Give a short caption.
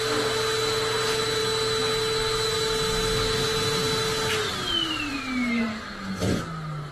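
Pet blow dryer running: rushing air with rustling and knocks as it is worked over a dog's coat.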